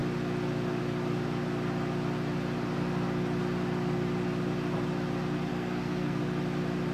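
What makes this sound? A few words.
microwave oven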